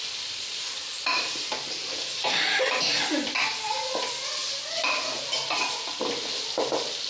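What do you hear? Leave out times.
Wooden spatula stirring and scraping chopped vegetables frying in oil in an aluminium pot, over a steady sizzle.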